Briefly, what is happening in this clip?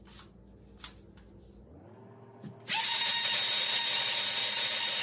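Cordless drill with a long bit running steadily in a hole in a granite countertop.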